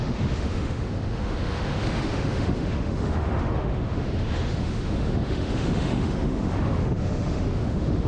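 Wind rumbling on a GoPro HERO9's microphone while moving fast downhill on a ski run. A rising and falling hiss of edges scraping over packed snow comes with each turn, about three times.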